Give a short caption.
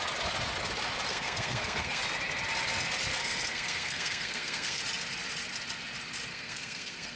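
Furka-Oberalp passenger train starting off from the station.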